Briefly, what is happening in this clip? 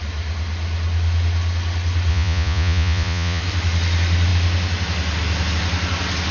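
Diesel-hauled passenger train pulling away, heard from inside a carriage.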